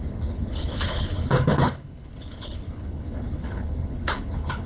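Metal diagonal cutters set down on a worktable: a quick clatter of three or four knocks about one and a half seconds in, then a single click about four seconds in, over a steady low hum.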